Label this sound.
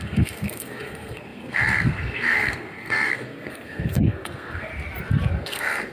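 bird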